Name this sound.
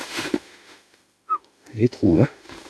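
footsteps in snow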